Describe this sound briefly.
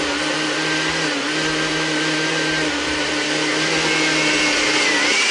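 Household blender running at its highest speed, grinding dry leaves in water, with a steady motor whine.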